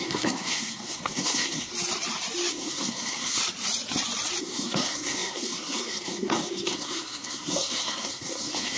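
Plastic-gloved hand pressing and squeezing crumbly flour-and-oil dough in a glass bowl: faint crinkling and rustling, with three sharp clicks. The dough is still dry and separate and has not yet come together.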